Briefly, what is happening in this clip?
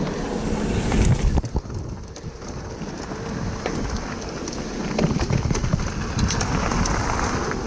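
Mountain bike rolling fast down a loose gravel and stone trail: tyres crunching over the stones and the bike rattling over bumps, with wind rushing over the microphone.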